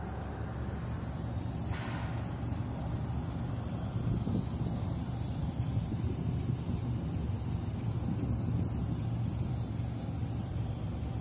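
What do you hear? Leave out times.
Truck engine idling steadily, with a constant hiss of escaping air from an air leak in the engine compartment.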